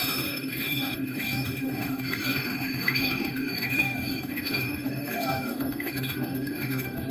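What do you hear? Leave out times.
Automatic plastic cutlery packing machine running: a steady machine hum with continual light clicks and clinks from its moving parts.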